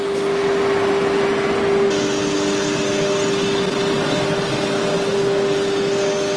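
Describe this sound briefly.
ATC nesting CNC router running: a steady whine over a noisy mechanical hiss.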